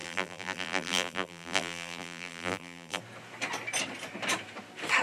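Round brass doorknob of an old wooden door being twisted and rattled, with many irregular clicks and knocks from the latch; the door is locked shut and does not open.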